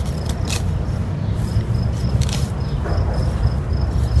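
An insect chirping in a steady train of short high pulses, with a couple of brief sharp swishes of a hand sickle slicing grass stalks.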